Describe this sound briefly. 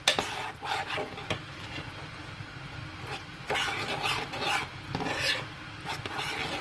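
A spoon stirring ground ogbono into hot palm oil in a steel pot, scraping against the pot in irregular strokes that come in bursts with short pauses. The ogbono is being melted so that it dissolves into the oil.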